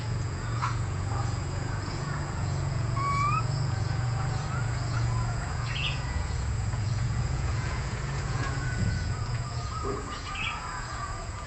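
Outdoor insect chorus, a steady high-pitched drone throughout, with a few short bird chirps and one rising whistle about three seconds in, over a low rumble.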